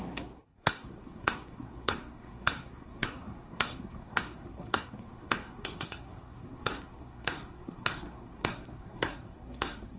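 Blacksmith's hand hammer striking on an anvil in a steady rhythm, somewhat under two blows a second, each blow with a short metallic ring. The blows break off briefly about half a second in, then continue evenly.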